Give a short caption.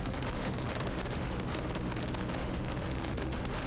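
Hyosung GT250 Comet's 250 cc V-twin engine running at a steady cruising speed, with heavy wind rush over the microphone.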